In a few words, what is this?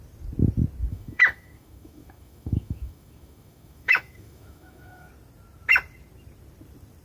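francolin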